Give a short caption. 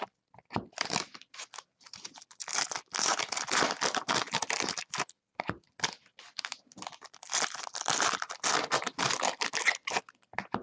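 Foil trading-card packs being torn open and crinkled by hand one after another.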